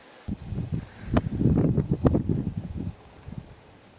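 Wind buffeting the camera microphone in gusts: a jagged low rumble that starts suddenly about half a second in and dies down near the end.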